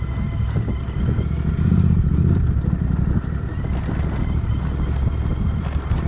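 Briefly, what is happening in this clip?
Royal Enfield Interceptor 650's parallel-twin engine running steadily as the bike rolls down a rocky dirt track, with wind buffeting the microphone.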